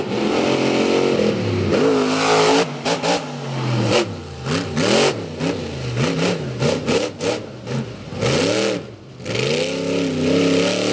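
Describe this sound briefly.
Monster truck engine revving hard and dropping back again and again as the truck drives around the dirt track.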